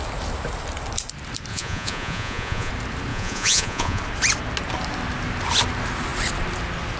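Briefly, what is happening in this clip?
Orange ratchet tie-down strap being worked by hand to strap down a beehive. The webbing rasps in quick zips as it is pulled through the ratchet, with scattered clicks from the ratchet mechanism.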